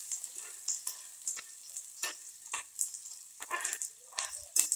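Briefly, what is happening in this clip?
Cumin seeds and garlic cloves sizzling in hot oil in a metal kadhai, the tadka stage of cooking, with a spatula clicking and scraping against the pan as it is stirred.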